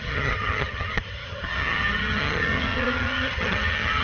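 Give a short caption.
MG Metro 6R4 rally car's V6 engine, heard from inside the cockpit, revving hard and climbing in pitch through the gears. The pitch falls back at each gear change.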